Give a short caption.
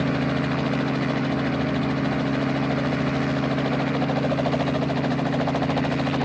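Robinson R44 helicopter's engine and rotor running loud and steady while it lifts off into a low hover.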